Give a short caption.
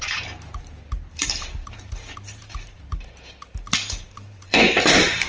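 Diagonal cutters working on electrical wire, with hands handling the wires.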